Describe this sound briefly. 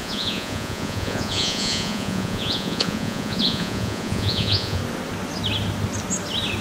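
Birds chirping.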